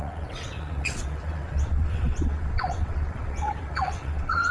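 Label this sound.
butcherbird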